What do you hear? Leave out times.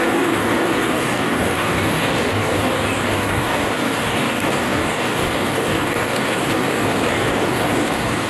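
Steady ambient noise, a constant hiss with a faint low hum and no distinct events.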